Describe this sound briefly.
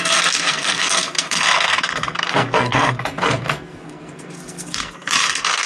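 Small metal tools and parts clinking and clattering on a workbench: scattered sharp clinks.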